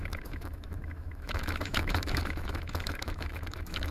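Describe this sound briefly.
Mountain bike rolling fast over a rough dirt trail.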